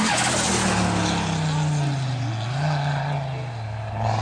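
Audi Quattro's turbocharged five-cylinder engine as the car drives past and away, its note falling in pitch with a short rise and dip about two and a half seconds in.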